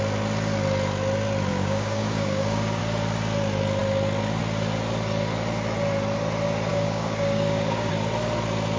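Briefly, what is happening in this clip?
New Holland 3630 Special Edition tractor's diesel engine running steadily under load, pulling a tined cultivator through hard ground, with a slightly wavering whine over the engine note.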